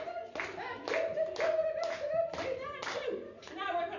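A room of people clapping in unison, about two claps a second, under a voice singing long held notes.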